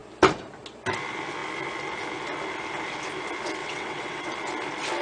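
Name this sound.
stand mixer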